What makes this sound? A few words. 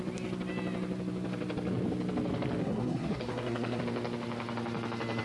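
helicopter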